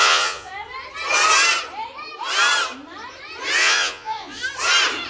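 A group of young children shouting out numbers in chorus as they count aloud, one loud shout about every second, five in all.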